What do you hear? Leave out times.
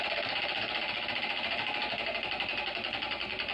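Spinning prize wheel ticking as its pointer passes the segments.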